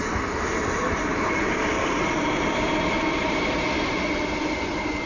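A train running by: steady rail and running noise with thin high tones held over it.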